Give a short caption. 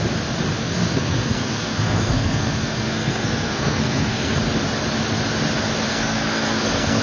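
Heavy rain and wind of a severe thunderstorm, with a steady low engine hum beneath.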